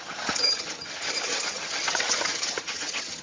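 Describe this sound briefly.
Freeze-dried peas poured from a plastic pouch into a ceramic bowl: a dense rattle of hard, dry peas landing in the bowl, with the pouch crinkling.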